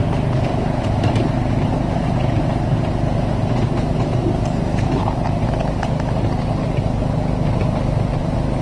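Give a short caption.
Miniature railway train running steadily along its track, heard from a passenger car: a continuous low running hum with the wheels and cars rattling on the rails.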